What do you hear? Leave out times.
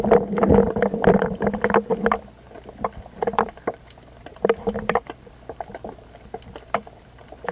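Swimming strokes heard underwater.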